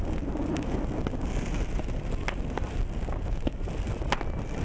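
Fireworks being fired close by: several sharp cracks and pops of launching and bursting shells over a steady low rushing noise.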